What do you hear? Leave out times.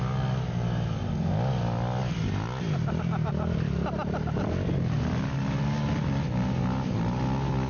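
Dirt-bike engines running and revving on a muddy trail, with a crowd of voices shouting and chattering over them.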